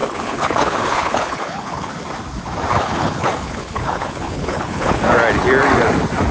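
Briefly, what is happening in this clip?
Skis sliding and scraping over freshly blown machine-made snow, with wind rushing over the microphone of a phone carried by the moving skier. The rushing noise swells and fades unevenly.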